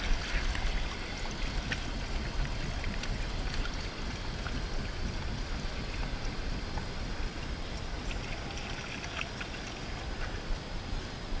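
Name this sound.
water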